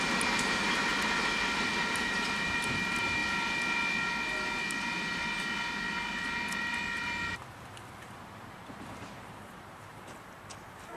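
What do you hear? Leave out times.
Train horn sounding several tones at once in long held blasts, with a low rumble under the first part.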